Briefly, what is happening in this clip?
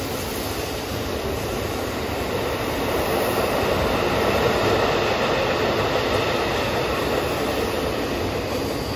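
Tokyo Metro 18000 series electric train passing through a station without stopping.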